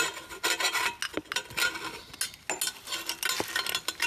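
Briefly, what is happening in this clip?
Hands working a Delkevic stainless exhaust header and its flange into place at a motorcycle's cylinder head: irregular metal scraping and rubbing with scattered clicks.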